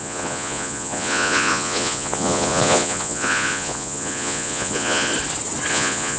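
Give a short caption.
Insects chirring in a steady high-pitched band, with the uneven swish and rustle of footsteps wading through tall grass and weeds.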